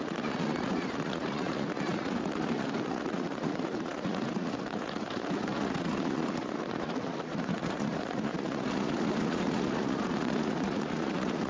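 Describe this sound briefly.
Fireworks display: a loud, steady rumble and crackle of many shells bursting close together, without a pause.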